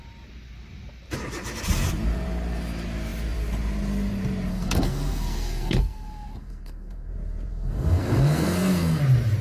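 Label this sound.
car engine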